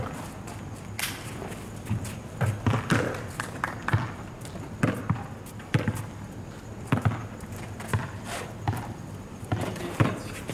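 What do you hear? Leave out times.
Rubber basketball bouncing on an asphalt court: irregular dribbles and thuds of the ball during play.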